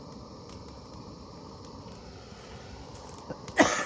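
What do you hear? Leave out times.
A small twig fire crackling.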